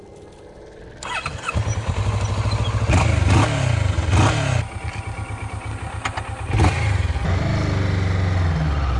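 Motorcycle engine, fitted with a homemade HHO hydrogen generator, starting about a second in, then blipped on the throttle a few times and left running at a fast idle.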